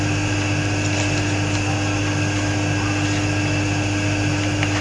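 Steady low hum with an even background hiss, unchanging throughout, with no distinct knocks or handling sounds standing out.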